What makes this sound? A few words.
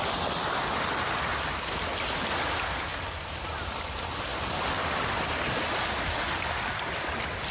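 waves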